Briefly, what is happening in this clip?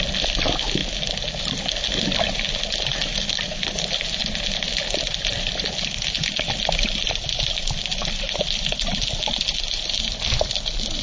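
Underwater ambience picked up by a submerged camera: a steady wash of water noise with a low rumble and many scattered faint clicks and crackles.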